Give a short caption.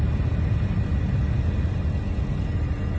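Helicopter cabin noise in flight: engine and rotors running steadily, a dense low rumble with a few steady whining tones above it.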